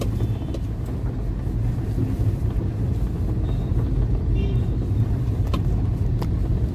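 Steady low rumble of a vehicle moving through city road traffic, with a few faint short tones about four and a half seconds in and a couple of light clicks shortly after.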